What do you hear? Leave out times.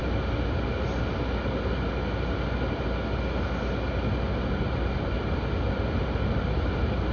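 Car running, heard from inside the cabin as a steady low rumble with a hiss over it.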